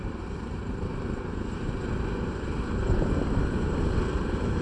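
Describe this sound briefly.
Diesel engines of heavy road-paving machinery (an asphalt paver, a tipping dump truck and a loader) running steadily.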